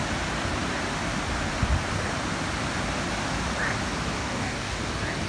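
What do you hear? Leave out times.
Steady rush of water from a waterfall, the river pouring over rock ledges at its top.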